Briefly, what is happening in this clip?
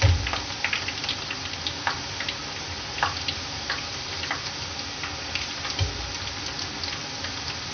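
Lachha pakoras (battered onion fritters) deep-frying in hot ghee: a steady sizzle with scattered crackles and pops, and a few soft low knocks.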